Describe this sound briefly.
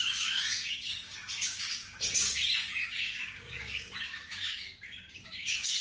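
Budgerigar chattering and warbling nearly without pause, a fast stream of high chirps and squawks: the courtship warble of a male budgie courting a female. A few soft low thumps come in between.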